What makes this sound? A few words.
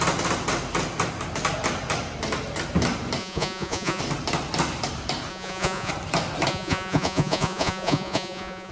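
kitchen utensils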